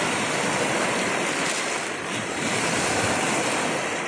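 Small lake waves breaking and washing over a pebble shore, a steady rushing noise that eases slightly near the end.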